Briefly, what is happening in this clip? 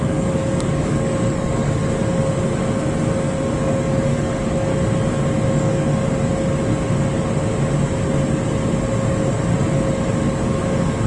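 A stationary JR 381 series electric train's equipment hums steadily, with a fixed-pitch whine over the hum.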